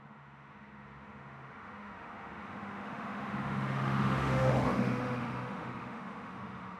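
A car driving past, its engine hum and road noise swelling to a peak about four seconds in and then fading away. It starts abruptly just after the beginning.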